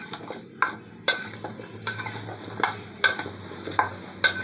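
Metal spoon clinking and scraping against a stainless steel bowl as cubes of kabocha squash are stirred and tossed, the clinks irregular at about two a second.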